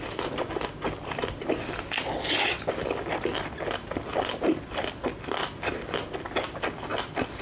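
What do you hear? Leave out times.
Close-miked chewing of a mouthful of spicy green papaya salad with the mouth closed. Many small, irregular wet crunches and clicks come through, with a few louder crunches.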